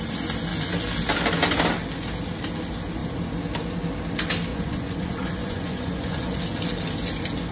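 Chopped onion, green chili and ginger frying in oil in a small pan, stirred with a spoon, with a louder rush of sizzling about one and a half seconds in. A couple of sharp taps follow around three and a half to four and a half seconds in as an egg is cracked and dropped into the hot pan.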